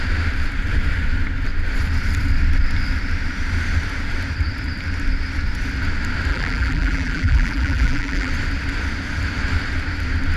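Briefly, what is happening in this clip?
Wind rushing over the microphone of a camera worn by a downhill skier, with the hiss of skis sliding across groomed snow.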